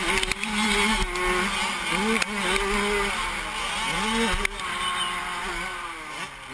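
Suzuki RM85 two-stroke motocross bike at race pace, heard from the rider's helmet: the engine revs up and drops off several times as it works through the gears, with other dirt bikes close by and a few sharp knocks.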